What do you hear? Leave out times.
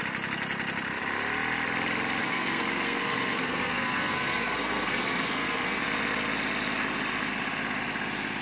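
Victa 160cc two-stroke lawnmower engine running steadily while mowing grass.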